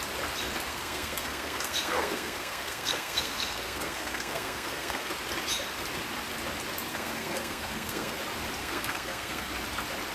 Sound effects > Animals
Sound of bird chirping on a rainy day. Recorded while working.
Environment, Weather, Outdoors, Amb